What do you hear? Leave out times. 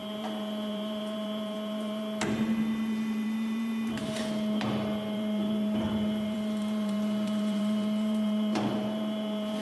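BS 360 CNC band saw running with a steady hum as its saw head swivels between mitre angles, with a few clunks along the way.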